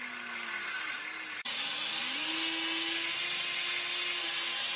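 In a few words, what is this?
RC excavator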